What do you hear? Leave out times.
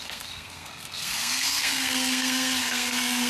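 Wet concrete coming out of a concrete pump's hose onto the rebar mesh, with dense crackling over a faint steady hum.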